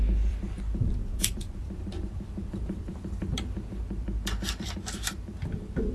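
Hands fitting gun accessory parts: rubbing and a low handling rumble, with sharp clicks about a second in, near the middle, and a quick run of clicks a little past the middle.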